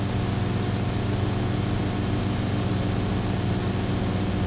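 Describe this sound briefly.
Low, steady hiss and hum with no other sound in it: the recording's own noise floor, with no announcer, crowd or hooves standing out.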